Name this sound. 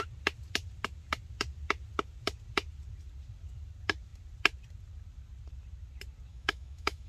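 chopping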